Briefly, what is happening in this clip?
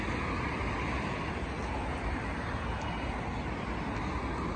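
Steady road traffic noise: cars driving past on the street, a continuous rush of engines and tyres.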